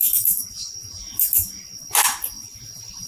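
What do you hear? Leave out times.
Short bursts of quick clicks from a computer keyboard and mouse.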